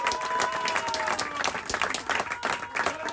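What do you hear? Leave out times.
Audience applauding and cheering, with many shouts and whoops over steady clapping.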